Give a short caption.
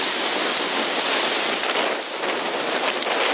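Tropical-storm rain and wind: a steady rushing hiss of driving rain, with a constant fine spatter of drops.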